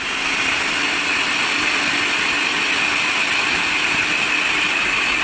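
Electric hand mixer running steadily on low speed, its metal beaters whisking eggs with a pinch of salt in a bowl.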